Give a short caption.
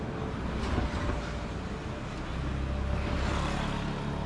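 Street traffic with a motor vehicle passing close by.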